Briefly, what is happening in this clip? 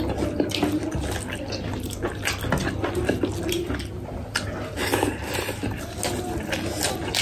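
Close-miked chewing and biting as two people eat rice, mutton curry and raw leafy greens by hand, with many small crunches and mouth clicks throughout.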